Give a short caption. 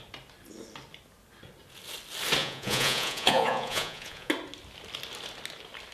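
Plastic bag crinkling and rustling as it is handled and pulled open.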